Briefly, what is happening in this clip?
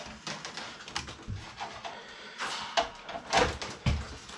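Gloved hands working a flat fiber drop cable into a plastic fiber terminal box on a wall: irregular clicks, knocks, scrapes and rustling of plastic and cable being handled.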